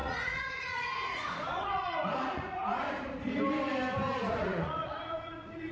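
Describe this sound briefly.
Young voices shouting and yelling over one another, with occasional thuds and slams of impacts.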